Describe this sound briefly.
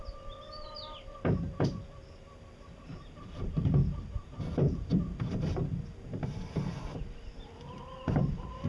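Irregular knocks and bumps, about a dozen, as a fiberglass boat arm is handled and pressed against the hull to test its fit. A bird calls faintly in the background.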